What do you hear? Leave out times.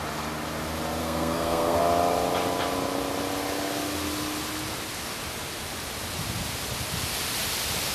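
Traffic noise from passing vehicles, a steady rush that swells and fades as each one goes by.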